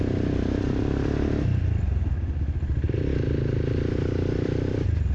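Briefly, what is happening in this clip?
Dirt bike engine heard onboard, running under load over a rough track.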